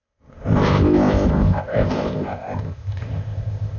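The Metro-Goldwyn-Mayer lion's recorded roar: two loud roars starting about half a second in, the second shorter, followed by a quieter trailing rumble that fades near the end.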